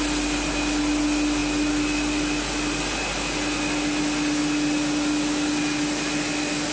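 HDPE double-wall corrugated pipe extrusion line running: steady machine noise with a strong hum, which drops out briefly about two and a half seconds in, and a fainter high whine over an even hiss.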